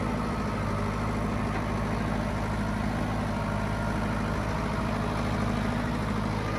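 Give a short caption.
County 764 tractor's diesel engine running steadily under load, driving a PTO rotary cultivator that is working the soil.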